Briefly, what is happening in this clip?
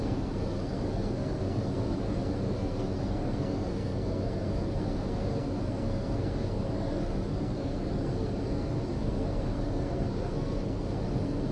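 Steady cabin drone of a Cessna Caravan's Pratt & Whitney PT6 turboprop on approach.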